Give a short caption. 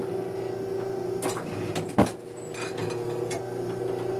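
Automatic clay-target trap machine running with a steady electric hum.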